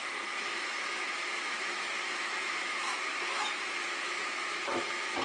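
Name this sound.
kitchen utensils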